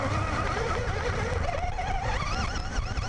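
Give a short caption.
Traxxas Slash VXL RC truck driving across grass: its brushless motor whines, rising and falling in pitch with the throttle, over a heavy, steady low rumble.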